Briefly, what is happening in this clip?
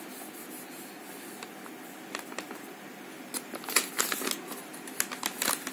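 Sheets of paper handled by hand: scattered crisp rustles and taps, with a few louder bursts.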